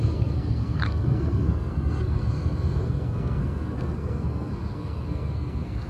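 Wind buffeting the microphone outdoors: a low, fluctuating rumble. A short rising chirp sounds about a second in.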